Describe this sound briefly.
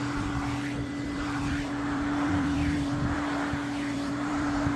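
Vacuum cleaner running with a steady hum and a rush of air that rises and falls as its nozzle is drawn through a long-haired dog's coat.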